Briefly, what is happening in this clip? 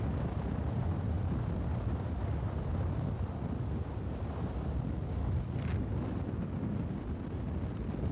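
Lava fountaining from the Fagradalsfjall volcano's crater during a geyser-like jetting episode.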